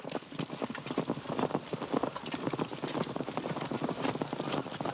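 Horses' hooves clopping on hard ground: a quick, irregular run of strikes that grows a little louder after about a second.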